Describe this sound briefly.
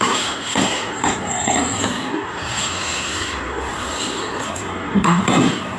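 A spoon scraping and clicking against a plastic plate during eating: a run of short sharp clicks.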